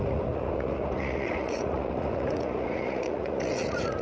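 Steady wind rushing on the microphone over open sea water, with a few faint short clicks.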